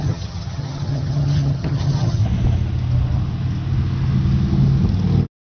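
Boat's outboard engines running at idle, a steady low hum under wind and water noise, cutting off suddenly near the end.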